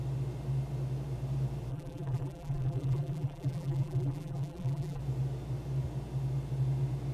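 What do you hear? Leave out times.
Steady low background hum with faint hiss and no distinct events.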